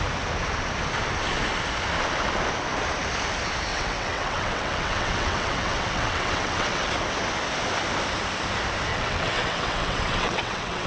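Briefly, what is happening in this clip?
Steady rush of rough surf and breaking waves, with wind buffeting the microphone.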